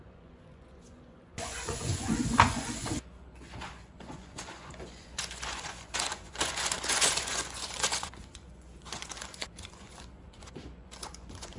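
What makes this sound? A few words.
rustling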